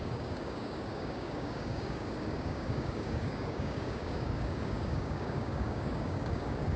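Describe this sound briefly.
Waves breaking on a sandy beach as a steady wash of surf noise that swells and eases a little, with wind rumbling on the microphone.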